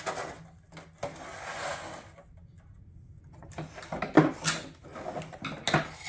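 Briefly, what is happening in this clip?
Hard plastic knocks and clicks as the lens of a Mazda 6 xenon headlight is worked loose and pulled off its housing, the sealant softened by heat.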